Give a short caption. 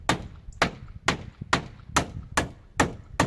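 Hammer driving nails into wooden cladding boards on a shed wall.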